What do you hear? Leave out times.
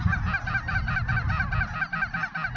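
A large flock of geese honking overhead, many calls overlapping in a dense, unbroken chorus, with wind rumbling on the microphone.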